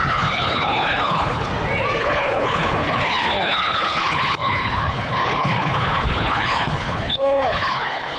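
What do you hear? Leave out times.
Volleyball players and spectators shouting and cheering in a gymnasium hall, many voices overlapping, with sharp thuds of the ball being hit through the rally.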